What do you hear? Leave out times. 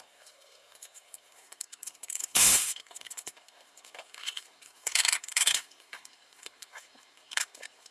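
Scattered metallic clinks, clicks and rattles of hand tools and parts being handled during work on a small go-kart engine, which is not running.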